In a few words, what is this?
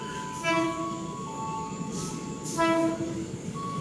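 train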